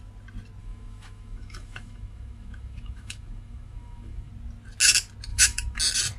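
Soldering iron tip and metal pick clicking and scraping against a circuit board and a diode's leads as the diode is levered out of its solder: a sharp click at the start, a few faint ticks, then a cluster of louder scrapes about four and a half seconds in.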